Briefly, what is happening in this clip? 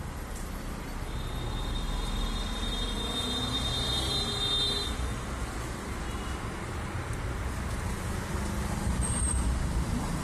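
Steady road traffic.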